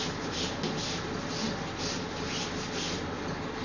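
Chalk scratching across a blackboard while words are written, in short strokes about two or three a second, with a light tap of the chalk just under a second in.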